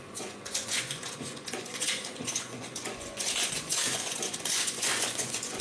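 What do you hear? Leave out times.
Foil trading card pack wrapper being torn open and crinkled by hand.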